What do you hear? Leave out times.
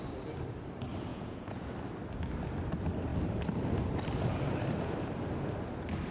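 Basketball being played on an indoor court: the ball bouncing on the floor, sneakers squeaking in short high chirps, and players calling out.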